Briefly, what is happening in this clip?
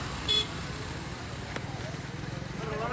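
Men's voices in a walking crowd beside road traffic, over a heavy, steady low rumble on the microphone.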